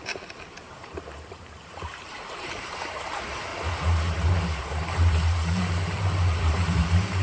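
Kiteboard getting under way across shallow lagoon water: a few small splashes at first, then a steady rush of water under the board that grows louder about two and a half to three and a half seconds in, with a low rumble of wind buffeting the camera's microphone.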